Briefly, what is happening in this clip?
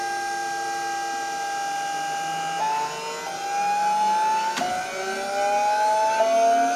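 Electric motor of a homemade kart fed by a home-built VVVF inverter, singing like a train's traction motor.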